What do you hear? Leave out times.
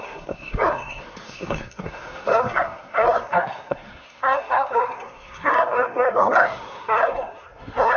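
Hunting dogs barking rapidly and without let-up, the excited barking of hounds baying a wild boar.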